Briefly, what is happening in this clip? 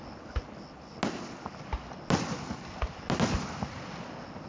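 Fireworks display.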